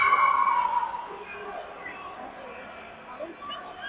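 A single high-pitched shouted call in a voice, loudest in the first second and dying away, over faint crowd chatter in a large hall.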